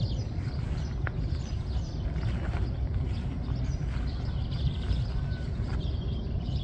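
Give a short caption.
Small birds chirping and singing over a steady low background rumble.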